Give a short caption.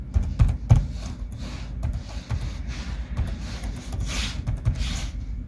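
Typing on a computer keyboard: irregular key clicks, with a few louder taps.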